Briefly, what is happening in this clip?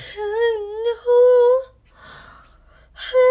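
A woman singing long held notes without words.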